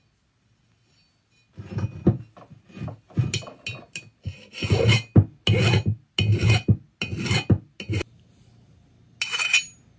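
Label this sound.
file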